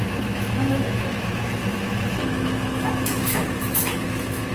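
A steady low mechanical hum, with a few short scrapes of a steel spatula pressing a paratha on an iron tawa about three and a half seconds in.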